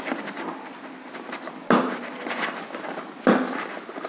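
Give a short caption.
Handling noise as neckband wireless earphones are lifted out of their packaging tray.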